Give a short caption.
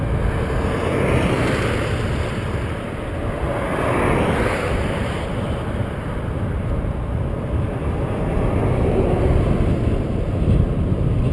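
Wind buffeting the microphone during a bike ride along a highway, with cars passing.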